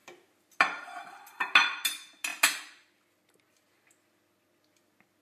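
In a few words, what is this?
kitchen tongs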